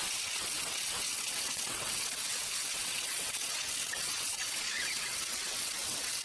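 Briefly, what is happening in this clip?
Small handheld rotary tool cutting into old wooden boat planking around the rib nails.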